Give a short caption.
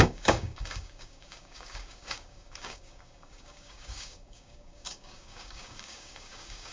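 Hands handling a cardboard collectibles box and lifting a velvet drawstring bag out of it.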